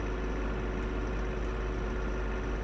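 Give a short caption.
Bobcat E42 mini excavator's diesel engine running steadily.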